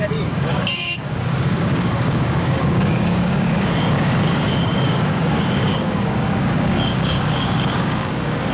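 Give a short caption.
Many motorcycle and scooter engines running at low speed in a procession, with short horn toots several times and voices of the crowd shouting over them.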